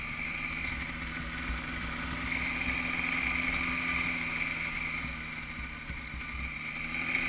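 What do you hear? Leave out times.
Engine of a Cosmos weight-shift microlight trike running at low power as it taxis on the ground.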